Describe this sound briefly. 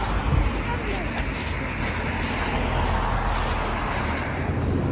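Steady outdoor traffic noise with a low rumble, faint indistinct voices and a few light knocks.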